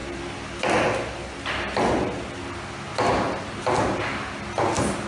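Kitchen knife chopping through a cucumber onto a plastic cutting board: five sharp, separate chops about a second apart.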